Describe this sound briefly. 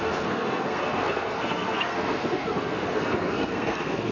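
Giant Dipper wooden roller coaster train running along its wooden track: a steady, loud rush of wheels on rails.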